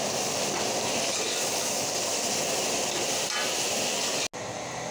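Sizzling of tomatoes, green chillies, onions and bitter gourd frying in ghee, with a spoon stirring through the pot and a few light scrapes. The sizzle cuts out abruptly about four and a half seconds in and comes back quieter.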